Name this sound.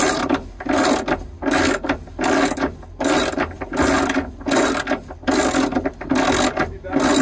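ratchet wrench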